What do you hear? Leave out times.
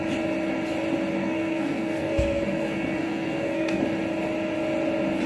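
Steady electric machine hum from bakery equipment.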